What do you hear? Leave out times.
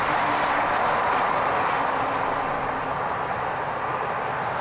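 Highway traffic of cars and trucks passing: a continuous rush of tyre and engine noise that swells as each vehicle goes by and eases between them, several times.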